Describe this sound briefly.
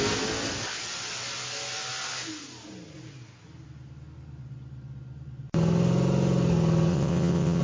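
Turbocharged LS V8 in a Honda S2000 running on a dyno.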